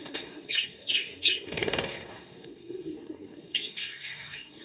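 Caged budgerigars chirping, short high falling calls about a second in and again near the end, with a brief flurry of wing flaps about two seconds in.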